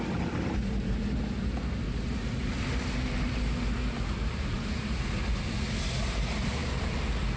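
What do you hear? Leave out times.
Traffic on rain-flooded streets with wind buffeting the microphone.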